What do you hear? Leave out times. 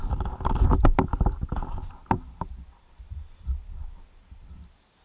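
Handling noise on the camera's microphone as the camera is moved and reframed: a low rumble with a rapid string of knocks and clicks.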